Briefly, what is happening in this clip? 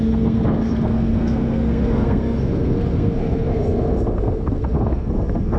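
A vehicle engine hums steadily with wind rushing in, heard from inside an open-windowed vehicle driving along a road.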